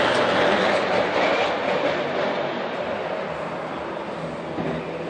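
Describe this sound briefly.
A track-day car passing at speed along the pit straight.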